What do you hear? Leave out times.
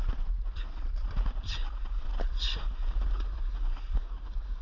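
Wind rumbling on the microphone over a steady rush of water along a stand-up paddleboard gliding on the sea.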